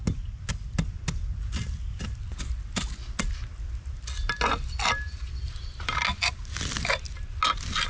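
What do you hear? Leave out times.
Irregular sharp wooden cracks and knocks over a low steady rumble.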